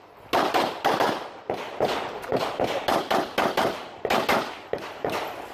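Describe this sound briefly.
Rapid handgun shots during a USPSA stage. They come mostly in quick pairs (double taps on each target), fired in strings with short pauses between them.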